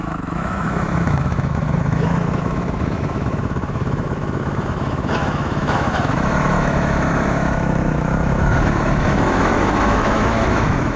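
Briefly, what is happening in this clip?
Off-road motorcycle engine running under load on a dirt trail, revs rising and falling as the rider works the throttle and gears.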